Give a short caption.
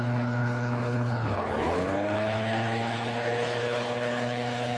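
Small two-stroke engine of handheld gas lawn equipment running at high throttle.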